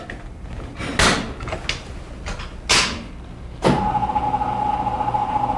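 Hospital bed side rail being raised: a few clacks and knocks, two loud ones about a second and a half apart as the rail latches into place. A steady hum with a held tone starts about two-thirds of the way in.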